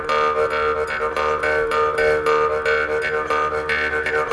Eglise, Biville, France - Jew's Harp in a church
Jew's Harp in the little church of Biville, Zoom H6 + 4 microphones...